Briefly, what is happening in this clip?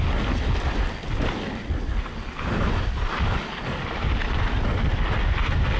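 Mountain bike riding fast down a dirt singletrack: steady wind rumble on the microphone mixed with tyre roar over dirt and the bike rattling and knocking over bumps.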